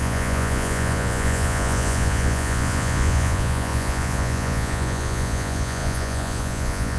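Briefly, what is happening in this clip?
Steady road traffic noise from a busy street.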